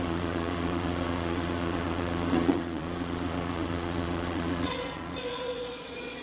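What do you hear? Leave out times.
Tractor-driven buzz saw, a large circular blade run off a Kubota B7100, running steadily and cutting through sawmill slabs several times.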